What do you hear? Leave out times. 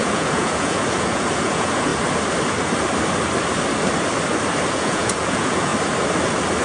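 Steady rushing of a mountain creek.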